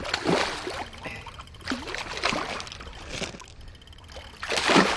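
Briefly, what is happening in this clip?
A large hooked sturgeon thrashing and splashing at the water's surface during the fight, in two spells of rough splashing.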